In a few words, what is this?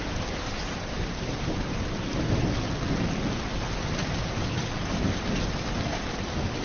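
rain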